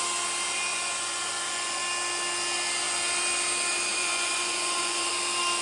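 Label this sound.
router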